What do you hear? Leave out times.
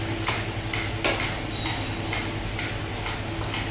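Black plastic ladle stirring thick curry gravy in a pan, ticking and scraping against the pan at an uneven pace. A steady low hum runs underneath.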